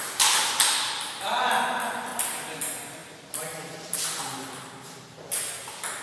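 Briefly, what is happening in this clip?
Table tennis ball being hit back and forth in rallies: repeated sharp clicks of the ball on the bats and the table, in runs with short gaps between points.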